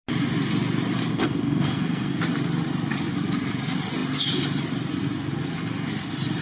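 Steady low outdoor rumble, with a few short high-pitched chirps about four seconds in and again shortly before the end.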